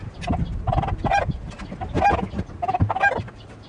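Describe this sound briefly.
Chickens clucking over and over, with frequent short knocks and scrapes of litter being cleared out of the coop by hand and shovel.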